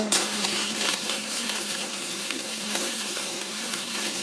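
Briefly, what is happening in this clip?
Gasless flux-core arc welder crackling and sizzling steadily while a steel engine mount plate is welded, over a steady low hum.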